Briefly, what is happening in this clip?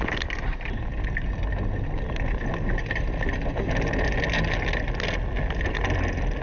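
Steady loud rush of wind and water aboard a Hobie Cat 16 catamaran sailing fast: a constant noise rumbling in the low end, with many short knocks and ticks scattered through it.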